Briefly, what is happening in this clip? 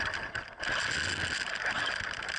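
Radio-controlled truck's motor and drivetrain whining loudly at a steady high pitch close to the mounted camera, cutting out briefly several times as the throttle is let off. Low knocks come from the truck bouncing over rough ground.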